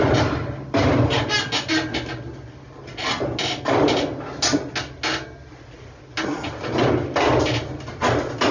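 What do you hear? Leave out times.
Clothing rubbing and brushing against the microphone, mixed with irregular knocks and scrapes from sheet-metal work as a rusty truck cowl panel is worked loose.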